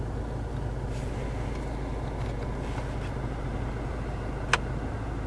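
Volvo V70's 1.6-litre turbodiesel engine idling, heard from inside the cabin as a steady low hum. A single sharp click of a dashboard button near the end.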